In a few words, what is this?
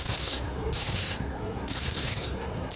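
vibration buzzer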